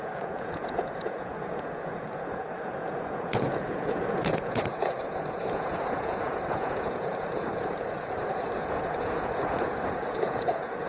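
Steady rush of wind and tyre noise from a road racing bike ridden in a pack, heard from its handlebar-mounted camera. About three and a half seconds in comes a cluster of about four sharp knocks over a second and a half.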